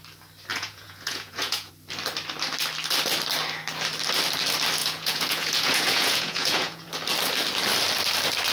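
Clear plastic packaging bag being torn open and pulled off a blanket, crinkling. It gives a few scattered crackles at first, then crinkles continuously from about two seconds in.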